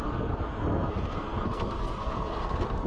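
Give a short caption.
Electric bike motor whining under way.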